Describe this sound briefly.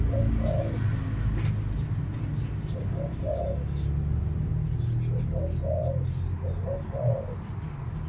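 Dove cooing: short low coo phrases repeated several times.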